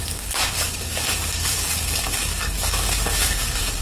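Paper rustling and crinkling in faint, scattered handling sounds as a wrapped gift is unwrapped, with one sharp click about half a second in.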